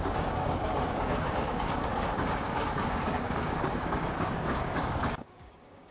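TVS Apache motorcycle running as it is ridden slowly through street traffic, heard from a camera on the rider as a loud, dense rumble. The sound drops away abruptly about five seconds in.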